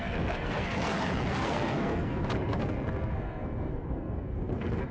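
Boeing F/A-18 Hornet jet in a full-afterburner turn. It gives a loud, crackling roar that runs close to the microphone's limit. The hiss in the roar fades somewhat about three and a half seconds in and returns near the end.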